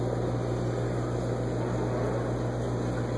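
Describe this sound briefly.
Saltwater aquarium equipment running: a steady low hum with an even rush of moving water.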